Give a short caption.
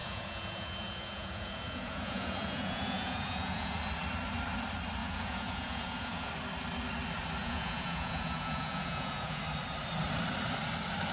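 Pilatus PC-24 business jet's twin Williams FJ44 turbofans running at taxi power as the jet taxis past and turns onto the ramp.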